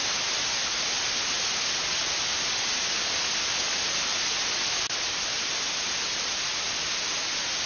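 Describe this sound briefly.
Loud, steady white-noise static hiss, brightest in the high end.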